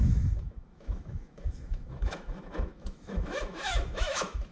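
BikeYoke dropper seat post being slid down into a mountain bike's metal seat tube, rubbing and scraping against the tube in several irregular strokes, busiest in the second half, with a few low knocks from handling.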